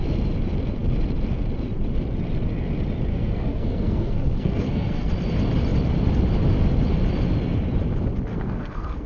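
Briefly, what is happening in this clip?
Wind rushing over the camera microphone of a tandem paraglider in flight: a continuous low rumbling buffet that rises and falls in strength.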